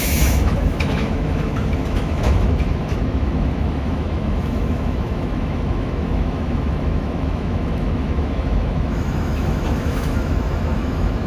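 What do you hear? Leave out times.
Shinano Railway 115-series electric train (KuMoHa 115-1067), heard through an open window: a steady low rumble.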